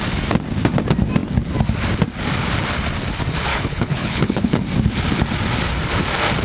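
Aerial fireworks display going off: many sharp bangs at irregular intervals over a continuous din of bursting shells.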